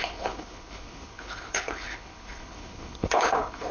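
Light clicks of glass spice jars being handled, then a louder clunk of a jar on the countertop a little past three seconds in.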